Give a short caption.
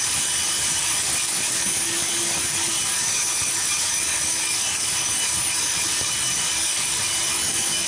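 Hilti diamond core drill running steadily while its core bit cuts wet into a concrete floor: a continuous high-pitched motor whine over a noisy hiss.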